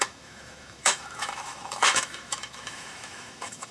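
A plastic DVD keep case being handled and opened: a sharp click about a second in, then a louder snap about two seconds in as the case comes open, with light plastic rustling and small ticks between.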